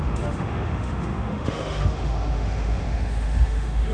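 Wind buffeting the microphone as a low, steady rumble, with faint voices in the distance.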